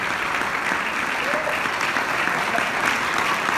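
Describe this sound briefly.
Concert hall audience applauding steadily.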